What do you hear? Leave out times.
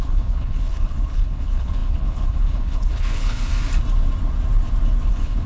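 Mercedes-Benz Citaro city bus cruising at motorway speed: a steady, heavy low rumble of its 7.7-litre diesel engine and tyres on the road, with a faint steady whine.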